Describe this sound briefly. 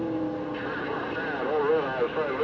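Galaxy CB radio's receiver audio: a busy channel of garbled, overlapping distant stations under static, with a steady whistle.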